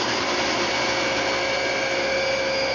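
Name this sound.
vacuum cleaner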